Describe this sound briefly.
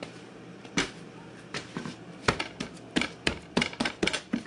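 Kitchen clatter: dishes, utensils and containers knocked and set down on a counter in a run of sharp, irregular knocks and clinks.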